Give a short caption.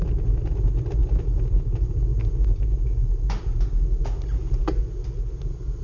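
Bicycle rolling over cobblestones, its tyres and frame giving a loud, steady rumble and rattle that shakes the bike-mounted camera.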